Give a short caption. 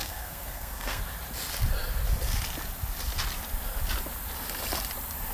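Footsteps walking through tall grass and low brush, with rustling stems and a few short clicks scattered through.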